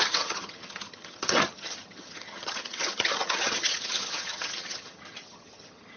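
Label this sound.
plastic wrap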